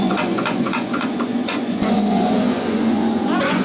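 Workshop press working on a car suspension bush: a fast, even clicking, about six a second, over a steady hum. The clicking stops about halfway through while the hum goes on, and voices come in near the end.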